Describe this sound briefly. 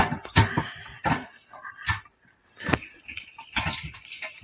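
Bullock cart drawn by a pair of bulls rolling over a dirt track: irregular wooden knocks and clatter from the cart and yoke, with hoof steps.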